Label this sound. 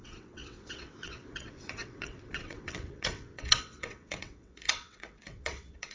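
ceiling fan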